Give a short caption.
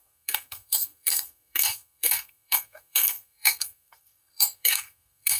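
Metal spoon clinking against a glass mixing bowl while scraping khaman batter out into an aluminium plate.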